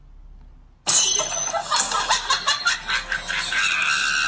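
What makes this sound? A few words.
laughter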